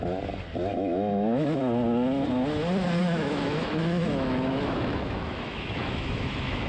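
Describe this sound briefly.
KTM 150SX two-stroke motocross bike's single-cylinder engine revving hard.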